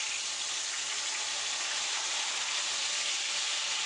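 Marinated chicken pieces deep-frying in hot oil in a steel kadhai: a steady sizzle that grows a little louder as more pieces go into the oil.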